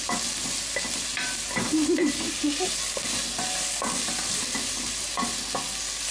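Sliced onions and garlic sizzling in a little oil in a pot, stirred with a spatula that scrapes and clicks against the pot now and then. The onions are being sautéed only until they turn translucent, not browned.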